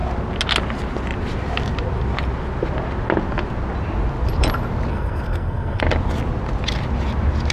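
Hand tools and sockets being handled, giving scattered light metallic clinks and taps, about one a second, over a low steady background rumble.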